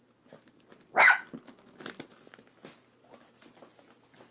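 A dog barks once, sharply, about a second in, a fearful bark at the cat picture on a cat food bag; faint rustles and taps follow.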